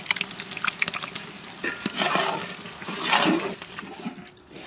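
Hot masala sizzling and crackling in a large cooking pot as curd is poured in, then two louder wet swishes about two and three seconds in as the curd is stirred through.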